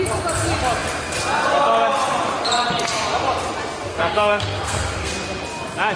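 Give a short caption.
Fencing bout in a large echoing hall.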